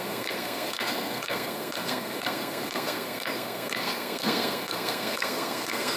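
Home-made solenoid engine running slowly, giving a sharp, even click about twice a second as the rocker closes the contact tab and the solenoid fires on each stroke.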